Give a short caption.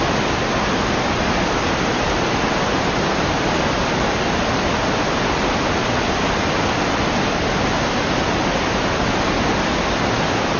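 Steady rushing water, an even, unbroken hiss that does not change.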